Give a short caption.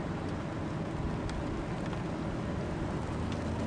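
Steady rumble of a vehicle engine running with wind noise.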